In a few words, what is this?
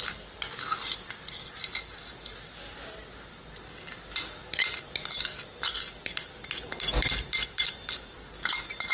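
spoon and bowl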